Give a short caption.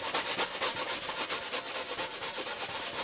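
Wet 3M drywall sanding block scraped back and forth along the freshly cut edge of a glass pane in quick, even strokes, smoothing the sharp edge with water as lubricant.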